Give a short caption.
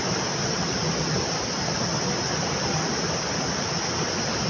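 Rushing river water, a steady, unbroken wash of noise with a constant high hiss over it.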